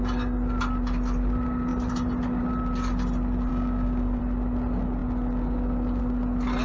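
Ford F-550 tow truck's engine idling, a steady low hum that does not change.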